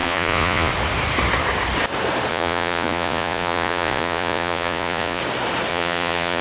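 Steady rushing noise of wind and water. About two seconds in it changes abruptly: a low rumble stops and a faint steady low hum takes its place.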